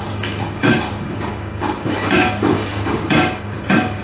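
Sharp clinks of a ceramic plate, about five in all, as food is scooped from it by hand, each with a short ringing tone, over a low steady hum.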